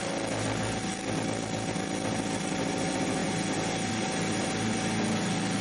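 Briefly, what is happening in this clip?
Harbor Freight 44991 mini mill's spindle motor running with an end mill cutting into a metal workpiece on a rotary table, a fairly heavy cut.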